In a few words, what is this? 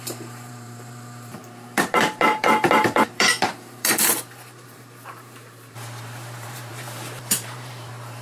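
hammer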